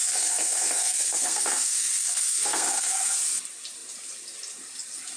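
Chopped onion sizzling in hot oil in a non-stick kadai, stirred with a wooden spatula that scrapes the pan. About two-thirds of the way through the sizzle cuts off suddenly, leaving faint stirring.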